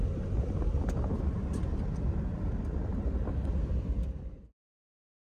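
Cabin noise of a pickup driving on a dirt road: a steady low rumble of engine and tyres with a few faint ticks. It cuts off suddenly about four and a half seconds in.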